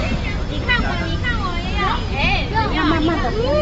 石雕公園, Banqiao Dist., New Taipei City - Children Playground
in the park, Children Playground, Bird calls
New Taipei City, Taiwan, 20 August 2015